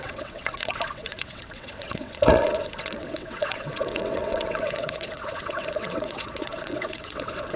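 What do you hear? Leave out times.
Underwater ambience picked up by a submerged camera: water moving against the housing under a dense, steady crackle of tiny clicks.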